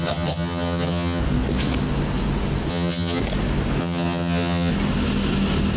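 A steady low hum, like a fan or air conditioner, with a cluster of sharp clicks and knocks in the first half second and a few lighter clicks about three seconds in.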